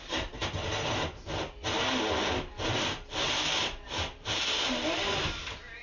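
Cordless drill spinning a hole saw into the ceiling panel, cutting in a run of stop-start bursts of half a second to a second each.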